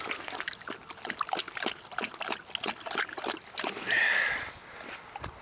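Dry dirt and grass crackling and scraping as soil is worked loose and rubbed off a freshly dug stone piece by hand: irregular small crackles throughout, with a short hissing noise about four seconds in.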